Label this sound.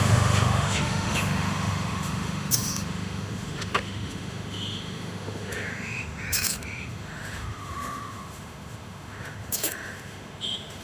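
vehicle, birds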